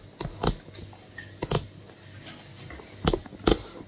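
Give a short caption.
Close-up eating sounds: chewing and biting food.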